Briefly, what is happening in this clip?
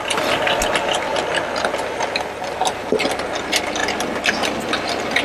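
OO gauge model tank engine in Brighton Works livery, an LB&SCR Terrier, running along the layout with a short rake of wagons: its wheels tick and click quickly and unevenly over the rail joints.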